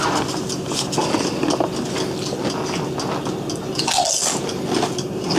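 Potato chips being bitten and chewed: a run of small crisp crunches, with one louder noise a little past the middle.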